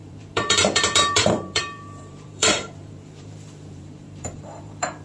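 Quick run of clinks and taps on a stainless steel mixing bowl, ringing briefly, for about a second as flour is knocked out of a small bowl into it, then one sharp knock about two and a half seconds in, followed by a couple of faint ticks.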